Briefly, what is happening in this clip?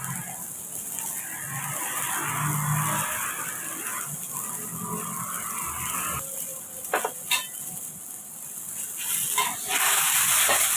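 Garlic and onion sizzling in hot oil in a wok.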